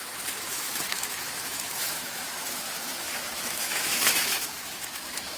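Water of a small shallow stream flowing steadily over its bed, with a brief louder swell near the end.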